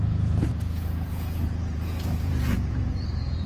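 A motor engine running at a steady low hum, easing slightly about half a second in, with a faint high chirp near the end.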